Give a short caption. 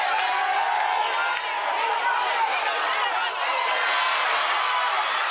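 Football crowd in the stands: many voices talking and cheering at once.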